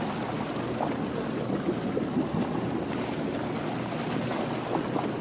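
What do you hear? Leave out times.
Steady rushing and splashing of seawater along the side of a sportfishing boat.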